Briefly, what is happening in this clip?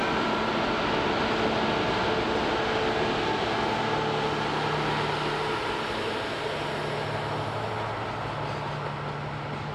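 A diesel train running past.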